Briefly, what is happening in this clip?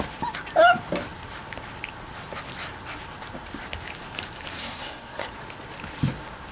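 Four-week-old mastiff puppies play-fighting.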